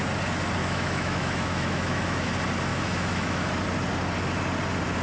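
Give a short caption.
Water well drilling rig's engine running steadily at a constant pitch, a deep hum with a broad rushing hiss over it.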